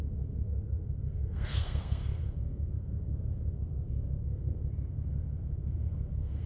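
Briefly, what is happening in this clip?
Low, steady rumble of a large container ship's engines as it passes close by, with a fine, even pulsing. A few brief hissing swishes come over it.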